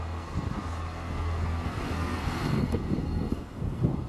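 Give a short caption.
Renfe regional diesel train pulling out of a station and rolling past close by.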